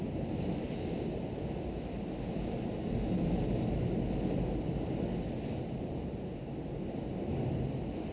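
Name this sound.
wind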